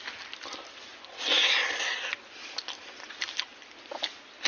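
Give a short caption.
Close-up eating sounds.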